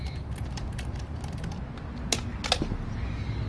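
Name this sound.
battery pack parts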